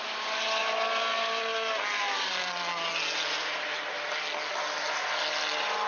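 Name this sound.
race car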